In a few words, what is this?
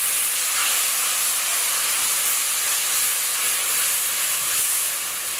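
sizzling pot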